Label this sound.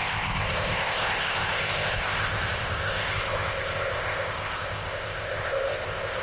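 jet airliner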